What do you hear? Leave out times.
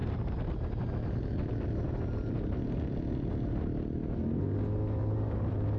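A vehicle engine running and being revved, its pitch rising and falling repeatedly.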